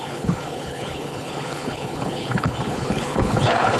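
Female leopard calling for her cubs with hoarse, rasping grunts, a few faint ones and then a louder one near the end.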